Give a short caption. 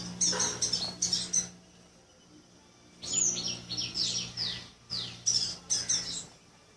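Sunbird twittering: three runs of rapid, short down-slurred chirps, with a few single sharp call notes between them, over a faint low hum.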